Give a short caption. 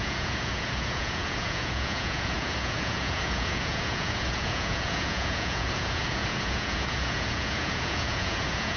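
Heavy rain pouring steadily, an even, unbroken hiss.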